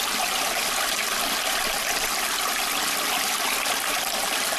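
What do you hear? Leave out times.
Running water of a stream, flowing steadily with a light trickling, splashing texture.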